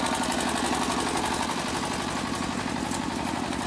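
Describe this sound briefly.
Forage reaper's diesel engine running steadily with a fast, even beat as the machine cuts green fodder.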